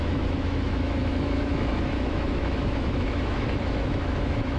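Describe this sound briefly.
Motorcycle engine running steadily while riding along a dirt track, its pitch drifting gently up and down with the throttle, under a constant rush of wind and road noise.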